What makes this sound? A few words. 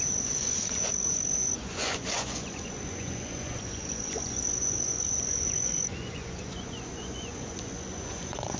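insect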